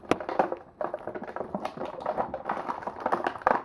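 Rapid, irregular clicks and taps of small plastic toys being handled and set down on a hard floor.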